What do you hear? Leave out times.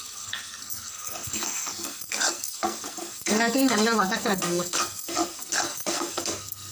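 A metal spatula stirring and scraping thick onion-tomato masala around a steel kadai, with the masala sizzling as it fries.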